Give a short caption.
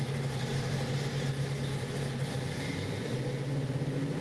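Pontiac 461 cubic-inch stroker V8 running on an engine dynamometer: it holds steady at a fast idle around 1,800 rpm.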